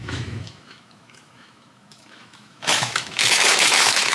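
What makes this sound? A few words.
crinkling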